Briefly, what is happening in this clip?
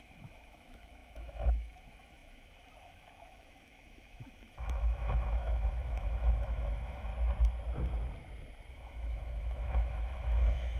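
Muffled underwater noise heard through a GoPro's waterproof housing: low rumbling surges of moving water with scattered knocks.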